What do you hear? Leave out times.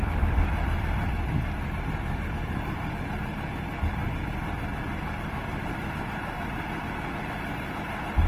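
Sterling Acterra truck's diesel engine running steadily while its hydraulic knuckle-boom grapple crane is worked.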